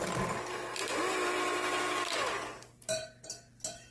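Electric hand mixer with wire beaters whisking brownie batter in a glass jug. Its motor whine rises about a second in, then winds down and stops about two and a half seconds in, followed by three light knocks.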